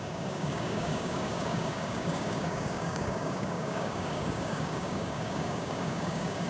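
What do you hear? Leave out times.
A large wildebeest herd crossing a river: a steady din of splashing water and trampling hooves, with wind on the microphone.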